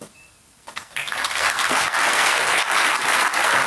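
An audience in a lecture hall applauding, starting about a second in and swelling quickly to full, steady clapping.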